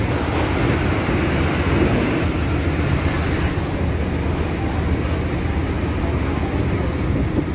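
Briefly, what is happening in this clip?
Steady low rumble of heavy vehicle engines, from buses and trucks idling and moving in a queue.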